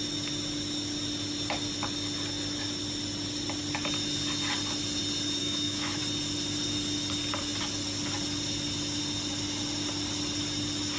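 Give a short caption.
A small knife slicing hot-dog sausages on a plastic cutting board: a few scattered taps of the blade on the board.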